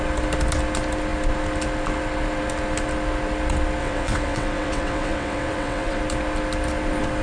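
Computer keyboard typing: scattered, irregular keystrokes over a faint steady hum.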